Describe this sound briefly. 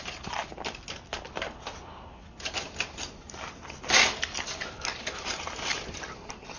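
Aluminium-foil burrito wrappers crinkling and being crumpled by hand close to the microphone.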